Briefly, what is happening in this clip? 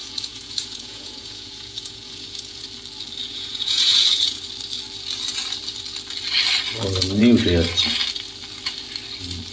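Thin crepe batter cooking on a hot, lightly oiled non-stick pan: a steady sizzle with faint crackles.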